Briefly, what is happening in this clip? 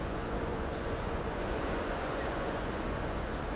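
Busy city street traffic: a steady wash of vehicle noise.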